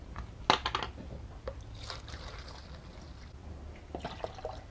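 Timber primer poured from a metal can into a plastic tub, a soft trickling pour. A sharp clatter of the can knocking against the tub a little under a second in is the loudest sound, with a few lighter clicks later on.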